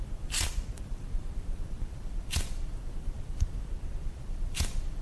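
Three sharp, brief clicks, evenly spaced about two seconds apart.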